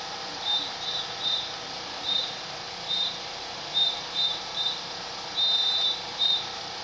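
Drill leader's whistle sounding about eleven short, sharp blasts in an uneven rhythm, with one longer blast about five and a half seconds in, the signals that time the moves of a fancy drill.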